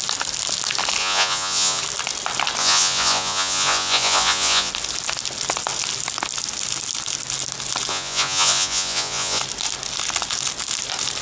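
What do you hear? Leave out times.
A brush in its packaging being handled, the wrapper rustling and crackling in a dense, unbroken run of small sharp crackles.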